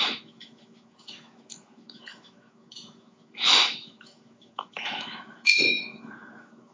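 A person breathing through the nose in a few short, separate sniffs and exhales, one near the end with a faint whistle, over a faint steady hum.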